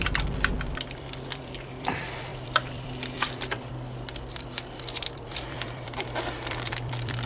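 Clear plastic packaging being handled: the rigid plastic cover of a model locomotive box and a small plastic bag of detail parts crinkling, with many small irregular clicks and crackles.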